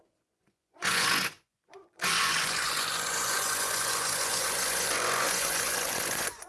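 DeWalt 12-volt brushless impact driver boring a 1 1/4-inch spade bit into wood, hammering under load. A short burst comes about half a second in, then a steady run of about four seconds that stops just before the end.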